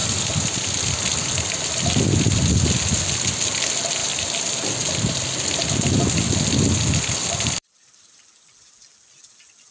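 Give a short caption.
Heavy rain pouring down in a steady rush.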